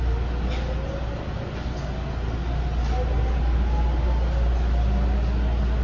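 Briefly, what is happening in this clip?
JR West 207 series electric commuter train heard from inside a control trailer car: a steady low rumble of the wheels and running gear. Over it, a faint whine from the traction motors rises slowly in pitch as the train picks up speed.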